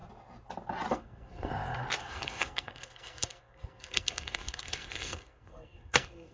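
Trading cards and a foil card-pack wrapper being handled: crinkling and rustling with sharp clicks as the cards are slid and flipped.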